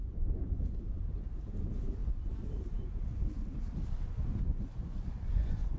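Wind buffeting the microphone: a loud, gusty low rumble.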